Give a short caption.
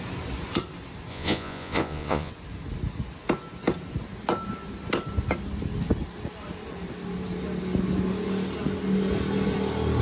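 A heavy cleaver chopping beef on a wooden tree-stump block: about a dozen sharp chops at irregular intervals, some with a brief metallic ring.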